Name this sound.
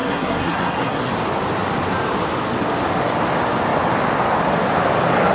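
jet airliner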